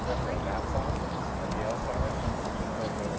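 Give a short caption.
Horse's hoofbeats at a trot on sand footing, with a voice faintly behind.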